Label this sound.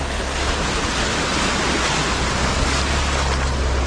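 jeep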